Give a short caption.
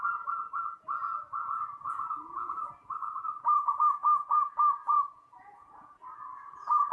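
Zebra dove (perkutut) cooing.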